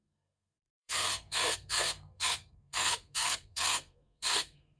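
Undercoating sprayed onto the underside of a truck bed in about nine short hissing bursts, roughly two a second, starting a second in.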